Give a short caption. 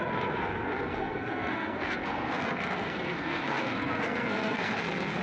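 An F-4C Phantom II's twin J79 turbojets make jet engine noise as it flies past. The noise grows louder throughout, and a whine slides steadily down in pitch as the jet goes by.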